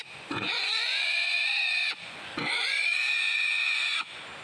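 Snared wild boar squealing in distress while held down with its legs bound: two long, loud, high squeals, each lasting about one and a half to two seconds, with a short break between them.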